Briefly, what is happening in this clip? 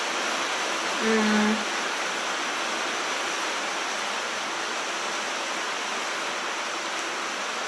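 Steady rain, an even constant hiss.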